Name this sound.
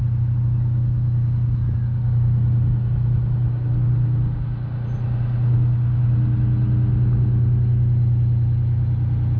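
fire engine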